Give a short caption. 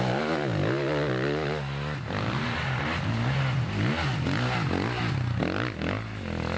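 Motocross dirt bikes out on the track, their engines revving up and down over and over as they accelerate and back off, with more than one engine heard at once.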